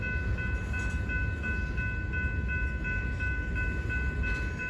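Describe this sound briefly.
Freight train rolling past at a grade crossing: a steady rumble of wheels on rails.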